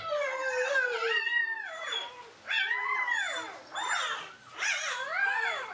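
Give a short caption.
Four-day-old Barbado da Terceira puppy crying in a continuous run of high, rising-and-falling squeals and whimpers as it is held and handled for early neurological stimulation exercises.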